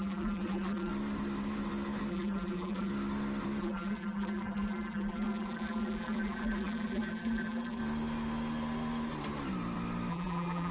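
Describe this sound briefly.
1989 Kawasaki B1's two-stroke engine running steadily while riding.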